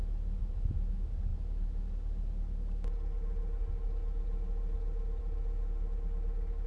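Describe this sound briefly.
Hire motor cruiser's engine running steadily while the boat cruises, heard from aboard as a loud low drone with a steady hum over it. Its tone shifts abruptly a few times.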